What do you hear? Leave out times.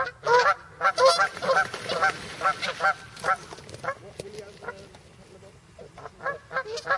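Canada geese honking at close range, in repeated bouts of loud calls with short gaps between.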